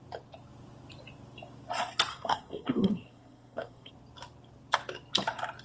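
A person chewing food close to the microphone: wet mouth sounds and short crunches in two spells, about one and a half seconds in and again about four and a half seconds in.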